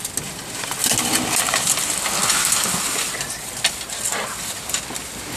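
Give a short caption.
African elephant browsing in a leafy bush, twigs snapping and leaves rustling as it pulls at the branches: scattered sharp cracks.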